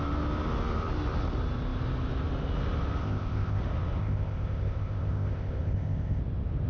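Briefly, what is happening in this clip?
Honda Hornet 2.0's single-cylinder engine pulling hard as the motorcycle accelerates up through highway speed, with wind rushing over the helmet or bike-mounted microphone.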